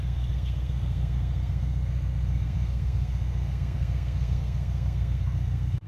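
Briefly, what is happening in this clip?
Heavy diesel engine of earthmoving machinery running steadily with a low throb.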